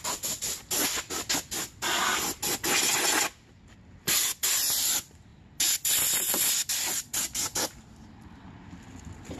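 Compressed-air blowgun on a shop air hose giving a series of hissing blasts: quick short puffs and longer bursts of a second or so, stopping about seven and a half seconds in.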